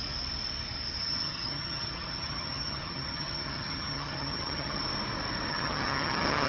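Crickets singing a steady, high-pitched trill over a low traffic hum. Near the end an approaching vehicle's tyre and engine noise grows louder.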